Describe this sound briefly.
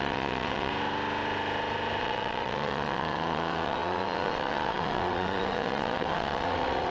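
Audi R18 LMP1 race car's 4.0-litre V6 turbodiesel heard from inside the cockpit, its pitch climbing hard under acceleration and dropping on braking, again and again around the lap.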